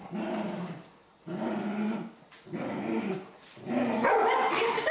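Beagle puppy growling in play while tugging for a toy: four long growls of about a second each with short breaks between them, giving way to louder, higher-pitched barks about four seconds in.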